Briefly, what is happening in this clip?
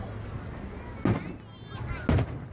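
Aerial fireworks shells bursting overhead: about fifteen sharp bangs at irregular intervals, with a few longer, louder stretches of crackle and rumble.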